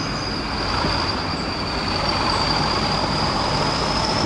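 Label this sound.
diesel locomotive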